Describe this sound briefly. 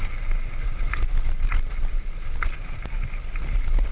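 Wind buffeting on a mountain bike's onboard camera microphone as a downhill bike rolls fast over a dirt trail, with scattered clicks and rattles from the bike over the rough ground.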